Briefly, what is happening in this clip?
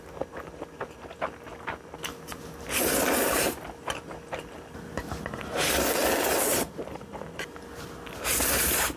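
Close-miked eating sounds of stir-fried instant noodles.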